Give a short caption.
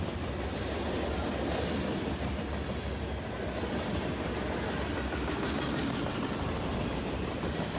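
Freight cars of a Norfolk Southern train rolling past at speed: a steady rumble with the wheels clacking over rail joints. The loudness swells and eases as the cars go by.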